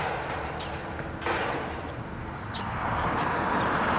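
A car driving by on the street, its road noise swelling toward the end, with a single sharp knock about one and a half seconds in.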